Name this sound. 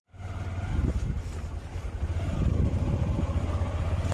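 motorcycle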